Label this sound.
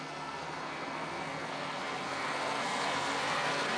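fire engine siren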